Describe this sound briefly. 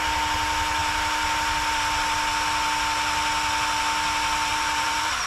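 A handheld power tool runs steadily on the metal exhaust flange with a high whine over a harsh hiss, its pitch sagging slightly under load.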